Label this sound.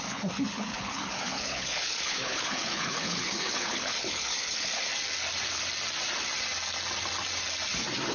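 pouring water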